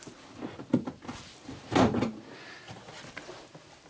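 ENKI AMG-2 XL guitar case being handled: scattered light knocks and rubbing, with two firmer knocks about one and two seconds in, the second the loudest.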